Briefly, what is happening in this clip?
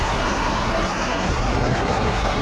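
Wind on the microphone.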